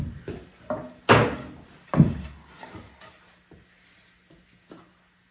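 A wooden block knocking and clattering against the cast-iron engine block and its new wet cylinder liners as it is picked up and set in place to tap the liners down. The knocks are irregular, the two loudest about a second apart near the middle, with fainter ones after.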